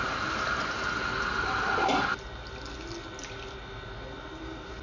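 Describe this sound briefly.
A pot of grape-leaf stew simmering, a steady bubbling hiss.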